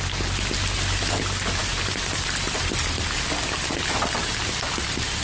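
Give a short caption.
Steady rain falling, with many separate drops tapping sharply on a surface over an even hiss.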